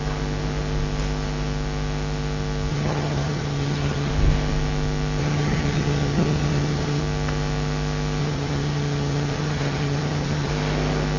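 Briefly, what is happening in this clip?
Steady electrical mains hum in the recording's sound.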